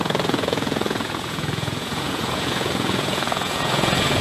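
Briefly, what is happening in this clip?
CH-53E Super Stallion heavy-lift helicopter approaching.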